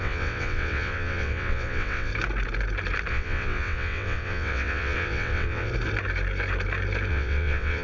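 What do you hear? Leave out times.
Manco Helix 150 go-kart's engine running as the kart drives, heard from on board, its note rising and falling with the throttle.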